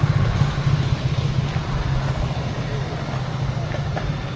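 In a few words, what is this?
motor vehicle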